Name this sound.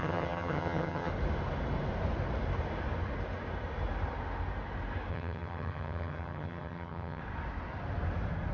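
train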